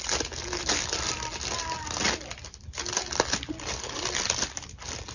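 Small clear plastic packaging bag crinkling in the hands as it is worked open, in uneven rustles.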